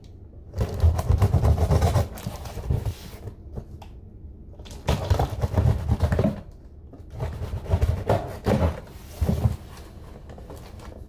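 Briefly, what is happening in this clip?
A cardboard shipping box being handled and opened by hand.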